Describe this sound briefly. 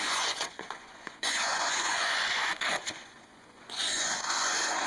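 Thin, sharp O-1 tool steel paring knife slicing through a sheet of paper held in the hand, a test of the edge's sharpness: three short cuts.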